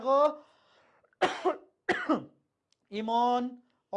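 A person coughing twice, about a second and a half and two seconds in, between short voiced sounds.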